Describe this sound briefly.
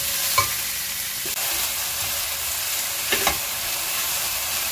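Vegetables sizzling as they are stir-fried in a stainless steel pan with a silicone spatula: a steady hiss.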